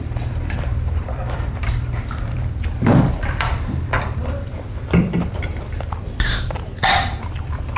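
Eating sounds at a restaurant table: chopsticks clicking and knocking against a stainless steel bowl and dishes. There is a louder knock about three seconds in and two short, loud noisy bursts a little over six and seven seconds in, over a low steady hum.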